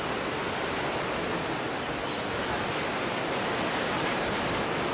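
Steady rushing noise with no separate events, swelling slightly toward the middle.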